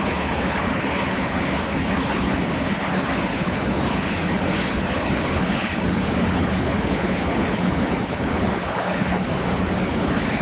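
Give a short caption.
Boeing 929 Jetfoil under way, its twin gas turbines running with a steady high whine and a low hum over a loud rush of waterjet spray and churned water.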